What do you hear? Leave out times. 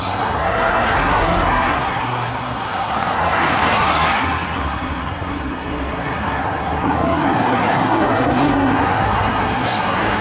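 Road traffic: a few cars passing by one after another, each a swell of tyre and engine noise that rises and fades away.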